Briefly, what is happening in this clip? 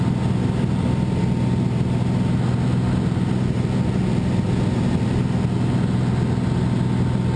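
Steady drone of a light aircraft's engine and propeller, heard from on board in flight, with a faint steady whine riding above it.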